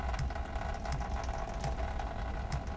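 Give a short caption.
Computer keyboard number keys being pressed to switch views.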